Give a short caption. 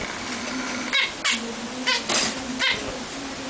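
Zebra finches calling: about nine short, sharp calls at irregular intervals.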